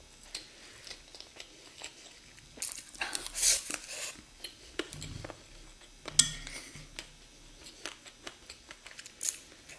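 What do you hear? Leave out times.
Steel spoon clinking and scraping against a glass bowl as sweet vermicelli is scooped up, with close-up chewing and mouth sounds. Sharp clicks come scattered throughout.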